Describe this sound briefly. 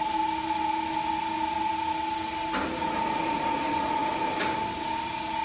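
Overhead gantry crane's electric hoist running with a steady whine.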